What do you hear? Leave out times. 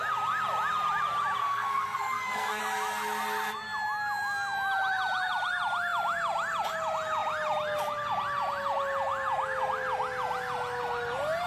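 Several fire engine and ambulance sirens sounding at once as the trucks pass in procession.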